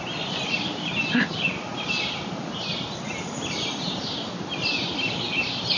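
Wild birds chirping and singing, many short high calls overlapping throughout, with a single brief louder sound about one and a half seconds in.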